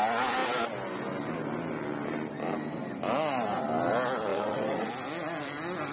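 Motocross dirt bike engines revving up and down as the bikes ride the track. The engine pitch rises and falls repeatedly, with a dip about half a second in and a fresh burst of revving just past three seconds.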